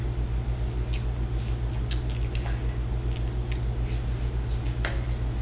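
A young child chewing a sandwich, with scattered short mouth clicks and smacks, over a steady low hum.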